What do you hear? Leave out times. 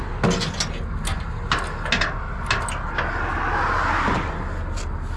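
Metal clanks and chain rattles as a steel tow hook and a dump truck's tailgate chain are handled.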